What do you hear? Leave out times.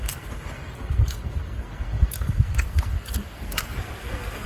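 Rain dripping around a camp awning: scattered sharp drips and ticks over a faint hiss and a low, uneven rumble.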